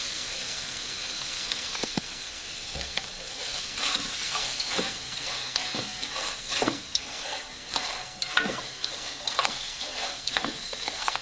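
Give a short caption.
Shrimp sizzling in an aluminium pot while a metal spatula stirs them, scraping and clacking against the pot.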